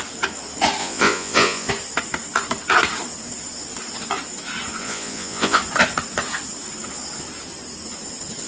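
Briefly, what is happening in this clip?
Plastic toys being handled and set down on a mat: clusters of light clicks and taps.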